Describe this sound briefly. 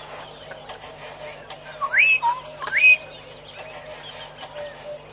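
Many wild birds calling together, a mix of quick chirps and whistles.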